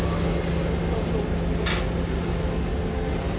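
Waterfront outdoor ambience: a steady low rumble with a continuous low hum, and a brief hiss a little past halfway.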